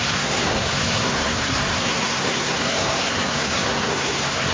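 Steady, even hiss from a wok of green chili coconut-milk broth cooking over a gas burner as raw chicken pieces are added.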